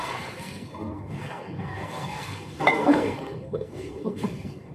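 Tableware clinking during a meal: chopsticks and spoons knocking against ceramic bowls and glasses, with a few light clicks and one sharper ringing clink about three seconds in.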